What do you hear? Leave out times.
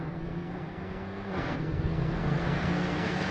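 Rally cars at full throttle, one after another: engines revving hard and changing up through the gears as they pass, with a few sharp pops.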